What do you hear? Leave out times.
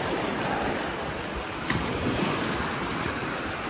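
Small waves washing up and running back over a sandy shore.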